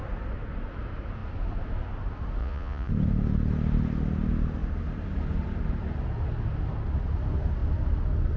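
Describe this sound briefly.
City traffic.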